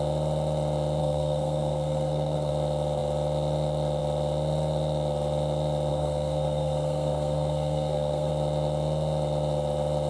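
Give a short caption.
Toyota Yaris WRC rally car's 1.6-litre turbocharged four-cylinder engine idling steadily at the exhaust outlet, holding one constant pitch with no rev changes or bangs.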